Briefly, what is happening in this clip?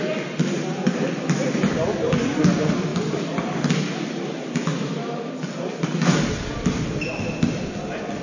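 Handballs bouncing on a sports-hall floor again and again, over a constant hubbub of many voices chatting, all carried by the reverberant hall.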